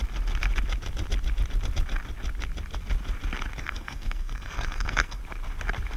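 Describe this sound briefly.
Wind buffeting the microphone during a descent under an open parachute canopy, a steady low rumble with irregular rustling of the wingsuit and canopy fabric.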